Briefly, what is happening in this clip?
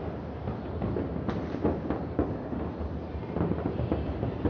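Distant aerial fireworks shells bursting in quick, irregular succession: a steady run of booms and crackles.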